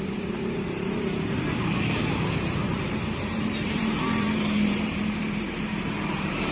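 A motor vehicle engine running close by, a steady hum that swells around the middle, over street noise.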